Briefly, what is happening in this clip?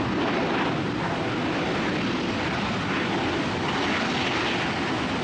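Engines of a Boeing 737 airliner at takeoff power during its takeoff roll: a steady jet engine noise that slowly grows louder.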